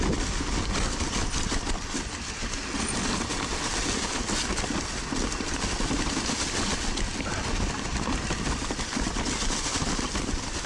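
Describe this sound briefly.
Mountain bike riding a dirt trail.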